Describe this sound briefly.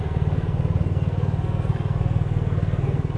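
Small motorbike engine running steadily while riding.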